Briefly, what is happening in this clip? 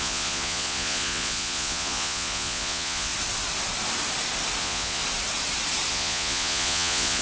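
Steady steam hiss from a steam locomotive, heard from a train carriage window.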